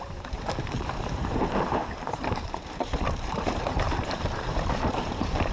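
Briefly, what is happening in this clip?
Mountain bike riding down a rough dirt singletrack: tyres on dirt and stones and the bike clattering with many small knocks over the bumps.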